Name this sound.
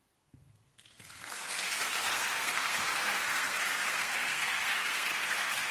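applause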